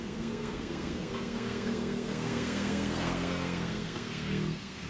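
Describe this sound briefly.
Strong typhoon wind rushing and buffeting, a heavy low rumble.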